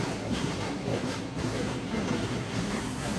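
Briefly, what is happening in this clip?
EF66 electric locomotive hauling a long container freight train past.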